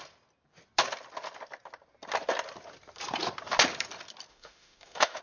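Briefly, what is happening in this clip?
A hammer repeatedly striking a Martec Rota Breeze box fan, cracking its plastic case and grille, with stretches of clattering between blows.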